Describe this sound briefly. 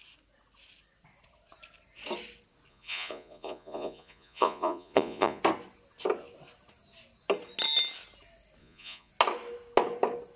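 Hammer blows on wood in short runs of several sharp strikes with pauses between, over a steady shrill insect chorus.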